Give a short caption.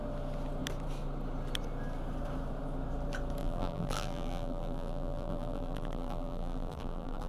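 Mercedes-Benz Citaro G C2 articulated bus's engine idling with a steady low hum and a faint whine.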